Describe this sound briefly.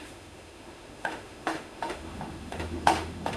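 A spatula knocking and scraping against a non-stick kadhai while stirring thick mashed-potato stuffing, with about six sharp knocks at irregular intervals.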